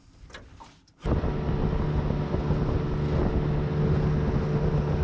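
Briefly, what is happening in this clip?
Outboard motor of a small aluminium boat running steadily underway, with wind and water noise.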